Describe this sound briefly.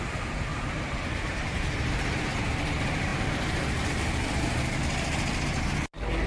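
Street traffic: a steady hum of passing vehicles and engines.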